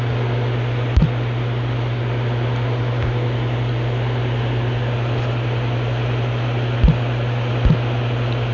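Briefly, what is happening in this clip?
Room tone.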